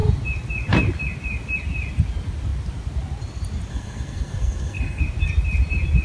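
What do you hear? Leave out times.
Outdoor woodland ambience with a low, gusty rumble on the microphone.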